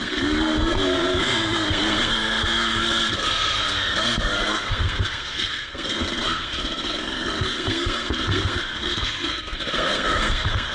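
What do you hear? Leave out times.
KTM EXC 250 two-stroke motocross engine being ridden hard, revving up and dropping back again and again. There is a steady rushing noise and short clattering knocks from the bike over the rough track.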